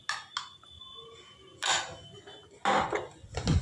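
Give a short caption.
A handful of soft scrapes and taps from a steel spoon on a small ceramic bowl as ginger-garlic paste is scooped out and dropped onto raw chicken pieces.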